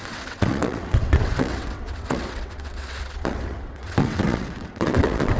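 Aerial fireworks shells bursting in quick succession, a sharp bang about every second, with dense crackling between the bangs.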